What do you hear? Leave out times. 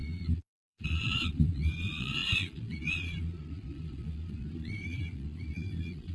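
Young peregrine falcons begging during a feeding.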